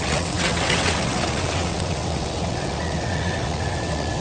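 A hand rustling through straw mulch and compost in a worm bin for the first second or so. A steady low background rumble runs under it throughout.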